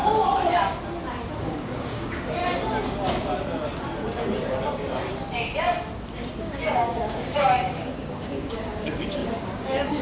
Walnut Creek, CA, USA - Tickets
Someone taking tickets for a movie. Recorded with a Samsung S5 Android phone.